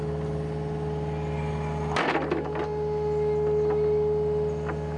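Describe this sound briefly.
Excavator engine running steadily with a strong, steady whine while the bucket digs into the hole.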